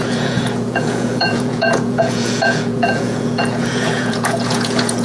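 A spoon stirring a vinaigrette, clinking against the side of the bowl with short ringing clinks about twice a second, then a few sparser clinks toward the end.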